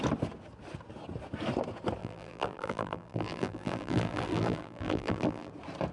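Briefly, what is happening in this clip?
Trunk carpet and plastic trim of a Tesla Model 3 being pulled back and handled: irregular rustling and scraping with scattered sharp knocks and clicks.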